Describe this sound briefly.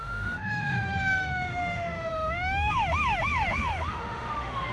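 Fire truck sirens in a string of short clips.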